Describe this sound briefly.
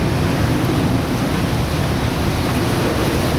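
Strong wind blowing and buffeting the microphone: a loud, steady rush of noise, heaviest in the low end.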